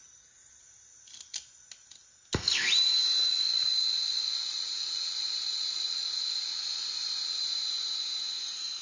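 Handheld gas torch being lit: a few faint clicks, a sharp pop about two seconds in as it ignites, then the flame burning with a steady hiss and a high, steady whistle.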